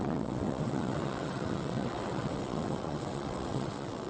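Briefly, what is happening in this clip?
Twin-engine jet airliners landing, their engine noise a steady, continuous rush with no sharp events.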